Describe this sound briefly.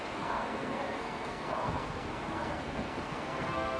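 A passenger train of LHB coaches rolls past slowly as it departs, its wheels clicking over rail joints over a steady rumble.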